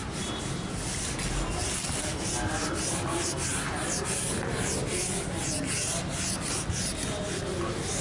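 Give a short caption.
Handheld whiteboard eraser rubbing across a whiteboard in quick, repeated back-and-forth strokes, wiping off marker writing.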